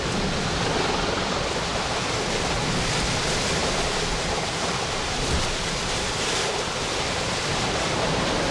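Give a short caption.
Hurricane wind and driving rain blowing steadily, with gusts buffeting the microphone.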